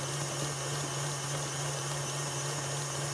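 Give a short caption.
Electric stand mixer running steadily, its beater whipping a creamed butter, sugar and cream cheese batter in a stainless steel bowl, with a constant low motor hum.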